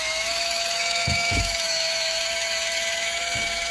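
Kitchen Mama battery-powered electric can opener running as it drives itself around the rim of a can, a steady motor whine with an even pitch. A few soft low bumps sound about one and a half seconds in and again near the end.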